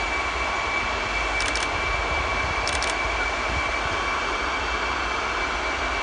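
Antonov An-225 Mriya's six turbofan engines running as the aircraft moves slowly on the runway. It is a steady, even jet whine over a low rumble.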